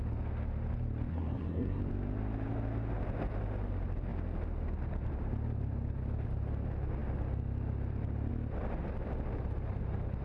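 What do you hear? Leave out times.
BMW R1200GS Adventure's boxer-twin engine running at low trail speed.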